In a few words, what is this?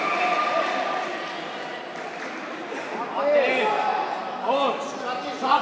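voices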